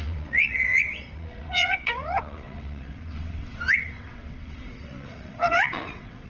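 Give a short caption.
Alexandrine parakeet giving a run of short whistles, chirps and squawks, many sharply rising or falling in pitch.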